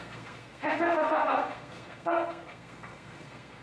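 Border collie mix dog vocalizing in protest at being brushed. First comes a drawn-out pitched sound of under a second, about a second in, then a short second one just after two seconds.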